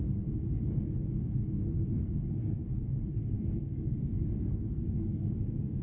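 Steady low rumble of jet engines and rushing air heard inside the cabin of a Boeing airliner climbing after takeoff.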